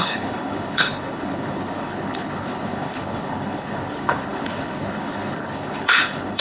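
Metal spoon and fork clinking and scraping against a ceramic plate while eating: scattered single clinks, about seven of them, with the two loudest near the end.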